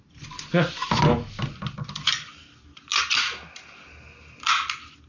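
Handling noise from a Kydex holster and an FN FNX-45 Tactical pistol: a scattered run of sharp clicks and knocks of hard plastic and metal as they are picked up, turned over and set down on a table.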